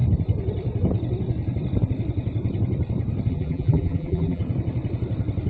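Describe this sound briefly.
Diesel locomotive of an approaching passenger train, its engine rumbling steadily and low.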